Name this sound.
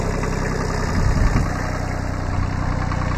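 diesel engine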